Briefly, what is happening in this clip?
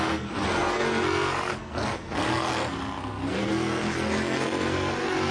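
El Toro Loco monster truck's supercharged V8 revving hard, its pitch climbing and dropping again and again as the truck is driven through its freestyle run.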